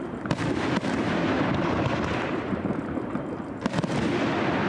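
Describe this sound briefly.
Aerial fireworks shells bursting in quick succession: a loud, unbroken barrage of booms running into one another.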